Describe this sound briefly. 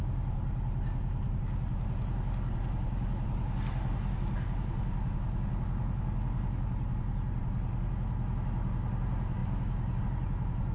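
A moving car's engine and road noise.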